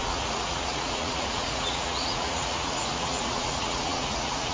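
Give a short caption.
Steady background hiss, with a few faint short chirps.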